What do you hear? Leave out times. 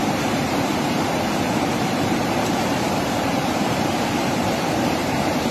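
Fast mountain river rushing over rapids and boulders: a loud, steady, unbroken noise of water.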